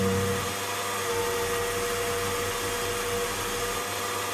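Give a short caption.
Milling machine running up to speed.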